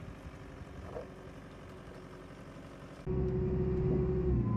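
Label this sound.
heavy machinery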